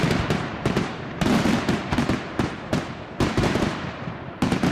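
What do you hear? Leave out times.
Daytime fireworks display: aerial shells bursting overhead in a dense, rapid string of loud bangs.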